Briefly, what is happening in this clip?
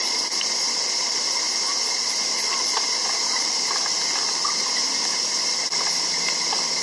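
Steady, high-pitched chorus of insects, running on without a break, with a few faint ticks scattered through it.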